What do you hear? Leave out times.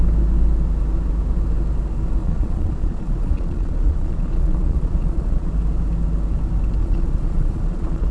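Truck engine running at low speed, heard from inside the cab as the truck creeps forward and comes to a stop.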